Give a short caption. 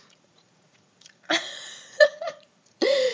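A sick young woman coughing and wheezing, her coughs sounding almost like sneezes.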